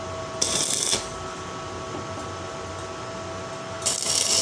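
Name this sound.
arc welder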